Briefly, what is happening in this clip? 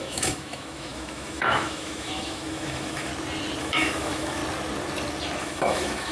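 A wooden spatula stirring chicken pieces in a stone-coated wok, knocking sharply and irregularly against the pan, over a quiet sizzle from the pan.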